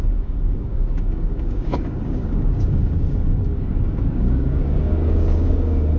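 Honda kei car on the move: steady engine and road rumble. From about halfway in, the engine note comes through as a steady, even drone, and there is a light tick about one and a half seconds in.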